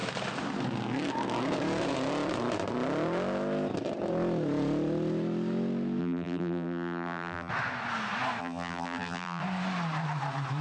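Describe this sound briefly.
Rally cars at speed on a stage, engines revving hard, the pitch climbing and dropping with gear changes and lifts off the throttle.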